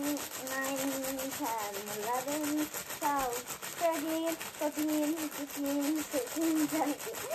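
Clear plastic bag rubbed briskly between a child's palms, crinkling and rustling in a quick, even rhythm, with a voice counting along.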